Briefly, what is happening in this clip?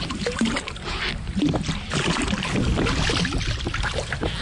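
Water sloshing and lapping against a fishing kayak's hull, with many scattered knocks and clicks of gear and tackle on the hull, while a hooked yellowtail is fought alongside.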